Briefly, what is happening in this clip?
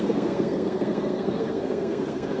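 Scale RC crawler truck on an Axial SCX10 chassis running steadily as it crawls over leaves, mud and shallow creek water.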